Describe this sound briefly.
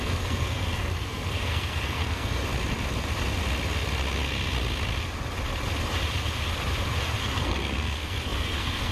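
Loud, steady rush of freefall wind buffeting a skydiver's helmet-camera microphone, a deep unbroken roar that stays flat throughout.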